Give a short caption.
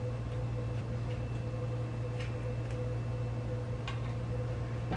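Steady low mechanical hum like a running fan, with a few faint clicks and taps as grilled chicken breasts are set down on plates with metal tongs.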